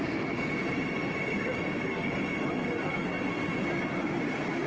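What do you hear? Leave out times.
Vande Bharat electric multiple unit train rolling past along the platform as it arrives.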